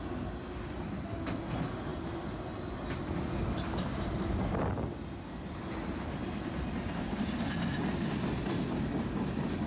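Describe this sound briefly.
Mixed freight train of autorack, gondola and covered hopper cars rolling past close by: a steady rumble of steel wheels on rail, with rapid clicking and clacking as the wheels pass over rail joints.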